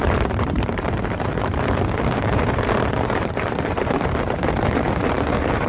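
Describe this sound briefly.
Heavy rain falling in a steady downpour during a thunderstorm.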